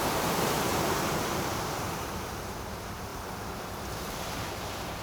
南灣頭, Bali Dist., New Taipei Cit - the waves
the waves, traffic sound
Sony PCM D50
New Taipei City, Taiwan